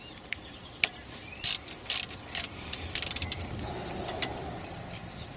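Hand socket ratchet clicking in short, irregular runs, with a quick run of clicks a little past halfway, as the rear derailleur's mounting bolt is loosened and backed out.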